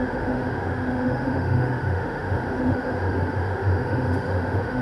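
Steady drone of a Beechcraft King Air's twin turboprop engines and propellers with airflow hiss, heard inside the cockpit in flight.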